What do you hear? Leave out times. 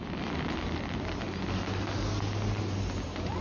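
Aerial firework shells bursting.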